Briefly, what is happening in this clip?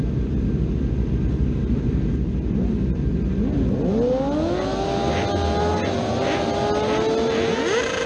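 600cc racing motorcycle engine heard onboard.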